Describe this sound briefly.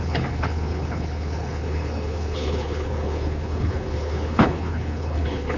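Sumitomo SH120 A3 excavator's diesel engine running steadily.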